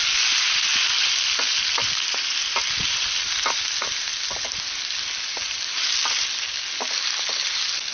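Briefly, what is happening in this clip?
Tire şiş köfte and chopped tomatoes sizzling loudly in a steel pan over a wood fire.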